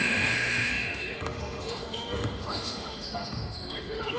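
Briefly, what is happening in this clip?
A basketball bouncing on a hardwood gym floor, with players' voices echoing through the large hall during a game.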